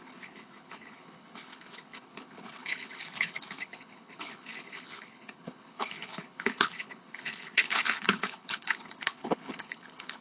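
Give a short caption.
Irregular metal clicks and clinks of pliers and an adjustable wrench on the nut and fittings of a plastic-bottle pinwheel's hub, mixed with crackling of the thin plastic blades as they are handled.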